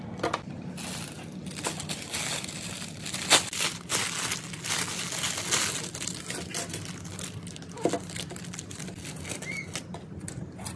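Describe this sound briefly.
Hand-work on small parts: scattered clicks and rustling.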